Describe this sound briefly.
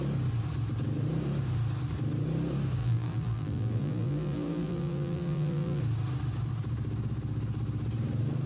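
KTM EXC 450 single-cylinder four-stroke with an FMF aftermarket exhaust, running and being revved in swells.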